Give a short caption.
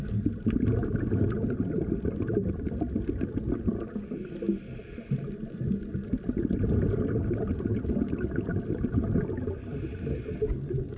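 A scuba diver breathing through a regulator, heard underwater.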